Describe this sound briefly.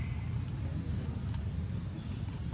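Steady low hum with outdoor background noise and a few faint clicks, opened by a short swoosh falling in pitch, an edit transition effect.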